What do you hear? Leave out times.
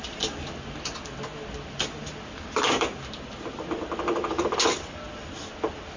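Small clicks and knocks of a metal D-ring hanging hook and a screwdriver being handled against a wooden picture frame while the hook is lined up for fixing.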